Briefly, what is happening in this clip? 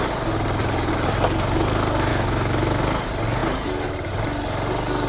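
Motorcycle engine running steadily under load, climbing a rough uphill dirt road.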